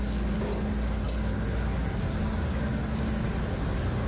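A steady low mechanical rumble with a constant hum and hiss, as of an engine or machine running without a break.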